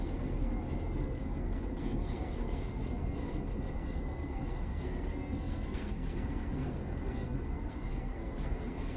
On the ride back to the main station there are no anouncements of the stations made. I never experienced that. Perhaps there were not enough people entering and leaving the S-Bahn. Only the main station is anounced. Leaving to the main station, walking through the large hall that leads to the tracks, walking to the escelator...